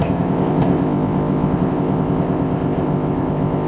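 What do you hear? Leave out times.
Steady cabin noise inside an Airbus A320neo in flight: the even rush of airflow and engines, with a constant low hum.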